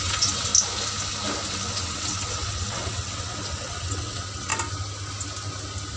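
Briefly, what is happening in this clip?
Onion pakoras deep-frying in hot oil in a kadhai.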